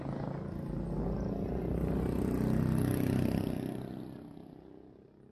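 Street traffic with a motor vehicle's engine passing close, growing louder to a peak about three seconds in, then fading away smoothly.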